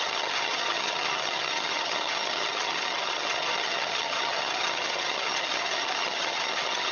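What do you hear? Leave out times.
Metal-turning lathe running steadily with a connecting rod bolted off-centre on its faceplate, the tool taking a facing cut across the side flange of the rod's white-metal big-end bearing. The sound is an even machine hum with several fixed tones that does not change.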